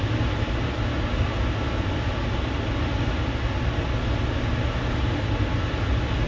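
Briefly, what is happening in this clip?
Steady low rumble with a lighter hiss above it, unchanging: background machine or room noise.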